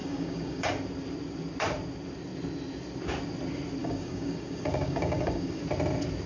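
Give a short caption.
Kitchen handling sounds.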